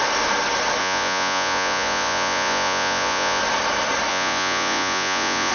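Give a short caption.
Steady whir of fans and machinery around an SVG88 photoresist coater track in a fab cleanroom, with a few faint clicks.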